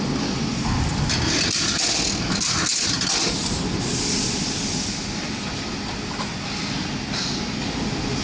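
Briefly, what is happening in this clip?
PKE-800 semi-automatic book case making machine running its cycles.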